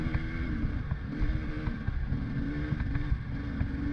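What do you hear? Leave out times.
Vehicle engine running under way.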